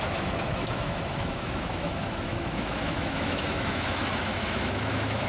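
Engine of a lifted full-size 4x4 SUV running under load as it drives through mud, getting louder about four and a half seconds in.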